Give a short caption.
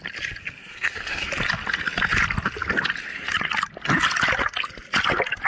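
Seawater splashing and sloshing right at the camera, which sits at the water's surface beside a surfboard, with irregular sharp splashes and gurgles as the lens dips into the water and out.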